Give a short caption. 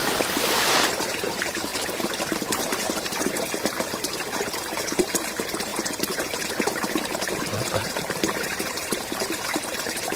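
Water running and trickling steadily.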